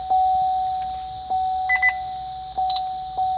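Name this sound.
car chime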